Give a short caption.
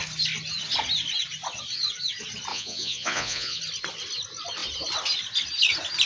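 Chickens in a poultry yard.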